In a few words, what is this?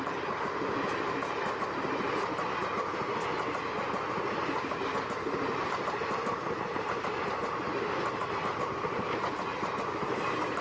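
passenger train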